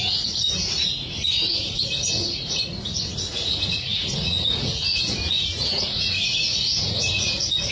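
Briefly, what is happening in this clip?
European goldfinches twittering and singing without a break: a dense, fast run of bright chirps and liquid trills.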